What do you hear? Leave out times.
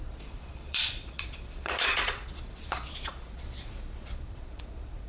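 Kitchen utensils being handled and set down on a countertop.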